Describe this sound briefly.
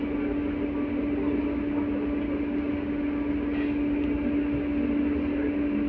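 Interior noise of an LVS-86 articulated tram: a steady electrical hum at one constant pitch over a low rumble.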